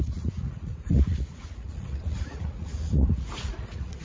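Strong wind buffeting the microphone: a low, uneven rumble with two stronger gusts, about a second in and again near the end.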